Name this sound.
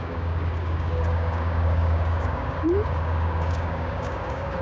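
dog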